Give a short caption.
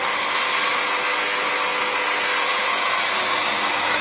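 Hurom slow juicer running steadily, its motor and auger whirring as it presses vegetables into juice.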